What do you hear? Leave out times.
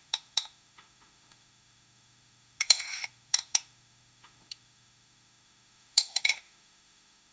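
A metal spoon clinking against hard kitchenware while oil is spooned into a frying pan, in three brief clusters of sharp clinks.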